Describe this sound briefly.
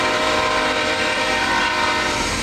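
Freight locomotive air horn sounding for a grade crossing.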